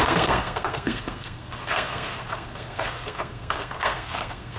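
Stiff cardstock panels of a scrapbook explosion box being lifted, folded over and set down on a cutting mat: paper rustling and a few light taps and clicks, louder at first, with a sharp click about four seconds in.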